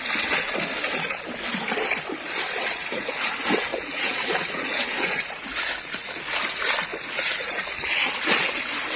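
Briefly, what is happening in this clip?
Muddy river floodwater rushing over a road and fields, a steady noise of flowing water.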